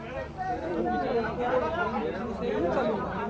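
Overlapping chatter of several voices talking and calling out over one another.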